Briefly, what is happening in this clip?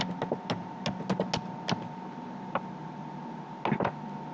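Typing on a computer keyboard: irregular keystroke clicks.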